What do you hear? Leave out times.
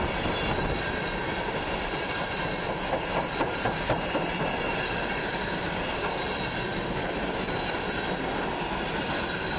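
Freight cars of a unit coal train rolling past, their wheels clattering over the rail joints.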